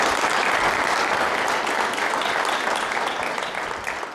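Audience applauding at the end of a lecture. The applause is loudest in the first couple of seconds, then gradually dies down.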